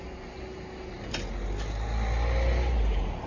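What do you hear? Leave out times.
A car drives past close by over the level crossing.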